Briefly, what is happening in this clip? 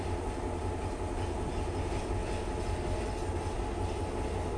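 Freight train of intermodal wagons rolling steadily past behind an ÖBB locomotive: a continuous low rumble of wheels on rail with faint clacks and a steady whine.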